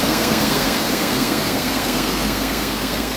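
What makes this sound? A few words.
rain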